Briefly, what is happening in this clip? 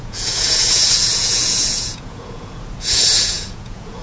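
A man blowing out smoke through pursed lips after a drag on a cigarette.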